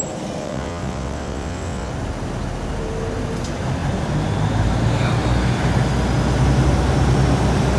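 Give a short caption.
Diesel work locomotive running with a low, steady engine hum as it moves a train of new subway cars slowly along the track.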